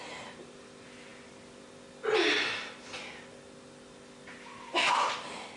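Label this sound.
breathing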